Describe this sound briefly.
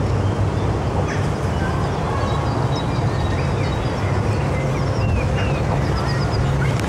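Greylag geese and their goslings calling: scattered short, high peeps and chirps over a steady low rumble.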